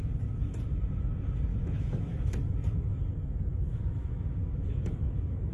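Steady low rumble heard inside a ferry's passenger deck during a rough sea crossing, with a few sharp clicks and knocks scattered through it.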